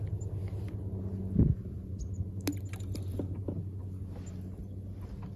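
A steady low engine hum, as of a boat motor running out on the water, slowly fading a little. A dull knock comes about one and a half seconds in, with a few light clicks after it.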